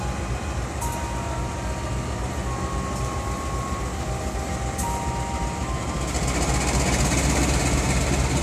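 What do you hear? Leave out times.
Indonesian CC 204 diesel-electric locomotive pulling its train out, its engine running with a steady low hum.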